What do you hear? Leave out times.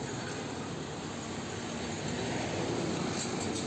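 Large buses' engines running close by as they crawl past in heavy traffic.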